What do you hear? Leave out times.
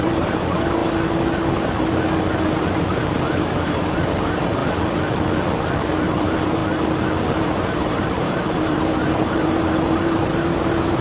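Police car driving at about 120 mph: steady wind and road noise in the cabin, with a low drone that rises slightly in pitch as the car speeds up.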